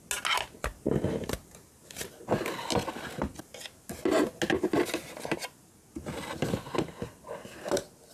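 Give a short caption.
Hands handling paper journaling supplies: paper rustling, a small metal tin opened with its lid clicking against things, and a leather-covered notebook set down. Heard as an irregular string of taps, clicks and brief rustles.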